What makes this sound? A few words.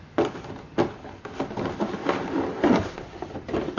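plastic tray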